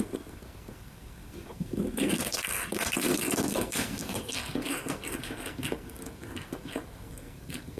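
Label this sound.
toy ball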